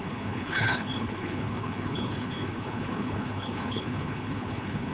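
A pot of water simmering steadily on a glass-ceramic hob while tortelloni cook, with one short sharp clink about a second in.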